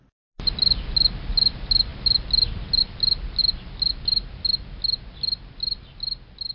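Insect chirping: short high chirps repeating evenly about three times a second over a faint low hiss, starting about half a second in.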